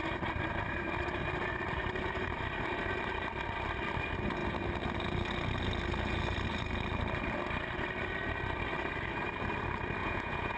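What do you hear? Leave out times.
Kubota tractor's diesel engine running steadily, driving a PTO rotary cutter (bush hog) that is mowing grass, with a steady whine over the engine's rumble.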